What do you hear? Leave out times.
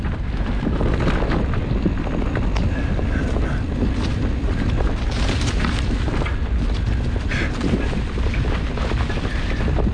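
Wind buffeting the microphone over the steady rumble of mountain bike tyres rolling down a dirt trail. The bike rattles and knocks over bumps.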